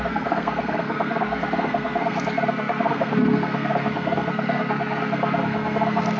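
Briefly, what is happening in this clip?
Steady noisy drone with a constant electrical hum from an electric guitar and effects-pedal rig left sounding on the floor.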